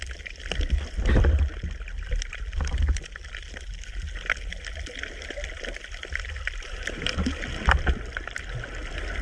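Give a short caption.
Underwater sound picked up by a camera beneath the surface: a steady low rush of moving water with gurgling bubbles and scattered short clicks.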